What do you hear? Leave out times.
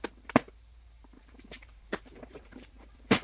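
Irregular sharp plastic clicks and knocks as the front bumper cover of a 2009 Kia Ceed is popped out of its clips at the sides and handled.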